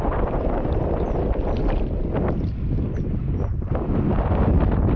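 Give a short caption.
Strong wind buffeting the microphone: a heavy, gusting rumble over the sound of choppy lake water.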